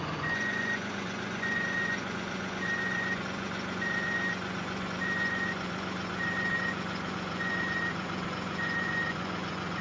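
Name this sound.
reversing alarm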